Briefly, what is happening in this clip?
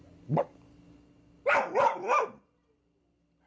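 A dog barking.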